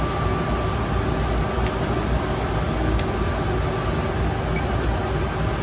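Steady mechanical hum with hiss, a faint even tone held throughout; a short light click near the end.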